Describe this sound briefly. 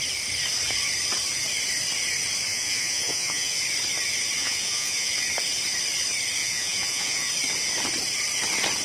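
Night insects calling steadily in a rapid, pulsing high trill, faint throughout.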